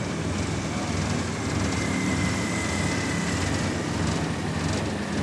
Santiago de Cuba, calle Aguilera near market place
6 December 2003, 17:52